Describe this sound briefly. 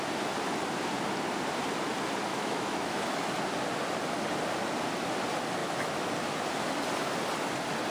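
Van Duzen River in near-flood, a steady rush of fast, high water.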